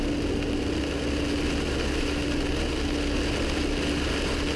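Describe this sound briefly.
Steady cockpit noise of a private jet in descent: a constant rush of airflow with an even hum underneath.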